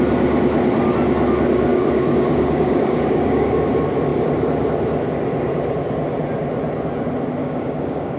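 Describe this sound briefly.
EMD GP9 diesel-electric locomotive's 16-cylinder two-stroke 567 diesel engine idling steadily.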